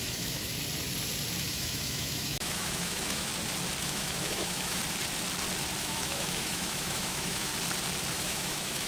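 Chicken thigh steaks sizzling on a large flat-top griddle: a steady, even hiss that shifts in tone about two and a half seconds in.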